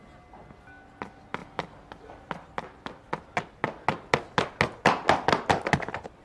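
A run of sharp taps that come closer together and grow louder from about a second in, then stop suddenly near the end, over faint sustained tones.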